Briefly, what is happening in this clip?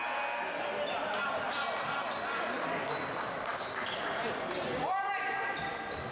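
Sounds of a basketball game in a gym: a basketball bouncing on the hardwood court and players and spectators calling out, all echoing in the large hall.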